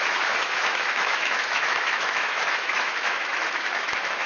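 Audience applauding: many hands clapping loudly and steadily.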